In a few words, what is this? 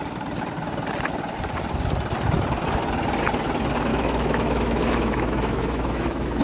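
engine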